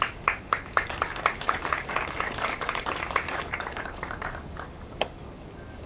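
A few people clapping at about four claps a second, thinning out and dying away after about four and a half seconds, with one last clap about five seconds in.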